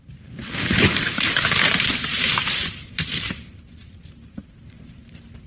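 Close rustling and crinkling of a nylon parka as the wearer shifts, lasting about two and a half seconds, with a second shorter rustle just after.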